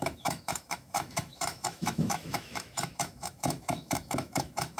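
Cleaver chopping hạt dổi seeds on a wooden chopping board: a quick, even run of knocks, about five a second.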